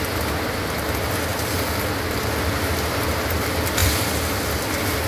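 Heavy rain pouring down in a steady hiss, mixed with eggs frying in a pan. A short knock about four seconds in.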